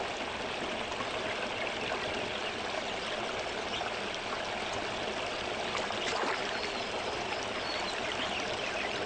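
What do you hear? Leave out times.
Shallow stream water sloshing and trickling around a person wading through it, with a few sharp splashes.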